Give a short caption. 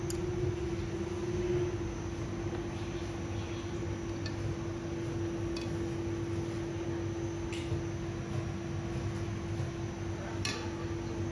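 A steady machine hum with a few scattered sharp clinks of utensils against steel bowls.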